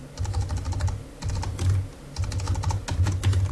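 Typing on a computer keyboard: quick runs of key clicks with brief pauses between them, as a name is typed into a text field.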